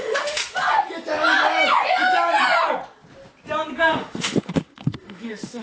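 Voices shouting and yelling in a small room, followed by a few sharp knocks about four seconds in.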